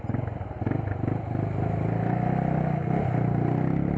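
Motorcycle engine running while under way, a continuous low engine note that settles into a steady hum about two seconds in.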